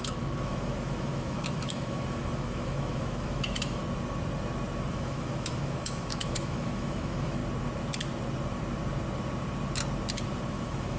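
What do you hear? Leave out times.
Ratcheting torque wrench clicking in short irregular runs as the blower bolts are tightened to 24 foot-pounds, over a steady mechanical hum.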